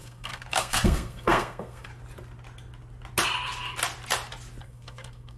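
Sharp plastic clicks and knocks from Nerf gear being handled, about six in all, two with a dull thud about half a second in, and a short rustle about three seconds in.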